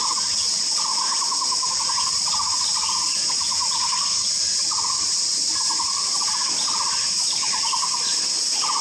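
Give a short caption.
Taiwan barbet calling.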